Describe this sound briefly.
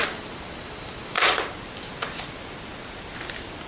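Cardboard advent calendar door being pushed open and the chocolate inside worked loose: a series of sharp clicks and crackles of card.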